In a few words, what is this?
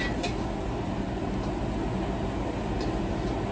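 wok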